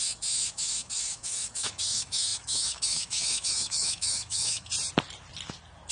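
Aerosol spray-paint can hissing in short, quick bursts, about three a second. The bursts pause briefly about five seconds in, then start again. A single sharp click comes just before the pause.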